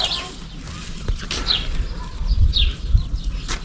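A small bird calling over and over with short, high, falling chirps, about one every half second to second. Under it come a few low thumps and light knocks as wooden beehive frames are handled.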